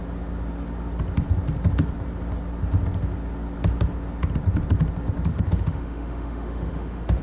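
Computer keyboard being typed on: short bursts of key clicks with gaps between them, over a steady low hum.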